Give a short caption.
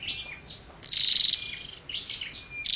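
Tailorbird calling.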